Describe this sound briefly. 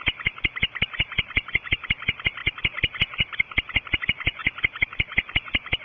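Barn owls in the nest cavity calling.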